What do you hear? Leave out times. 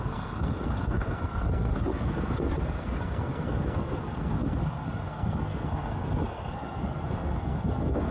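Freightliner Cascadia truck tractor's diesel engine idling with a steady, uneven low rumble.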